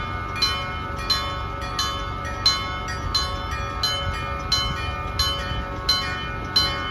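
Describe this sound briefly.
Electric bell of a railway level crossing ringing its warning steadily.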